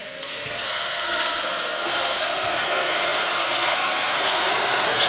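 Steady crowd noise filling a basketball gym while a basketball is bounced on the hardwood court before a free throw, with a few short high sneaker squeaks near the end.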